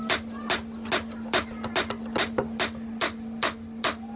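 Blacksmith's hand hammer striking steel on an anvil while forging a knife blade. The blows come in a steady rhythm, about two and a half a second, each with a short metallic ring.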